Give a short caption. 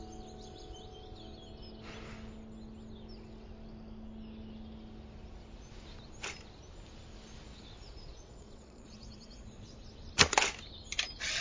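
Polaroid instant camera taking a picture: a sharp shutter click.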